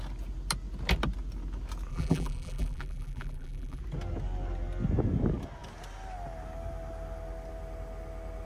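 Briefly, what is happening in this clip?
2004 Ford Thunderbird's power convertible top being lowered.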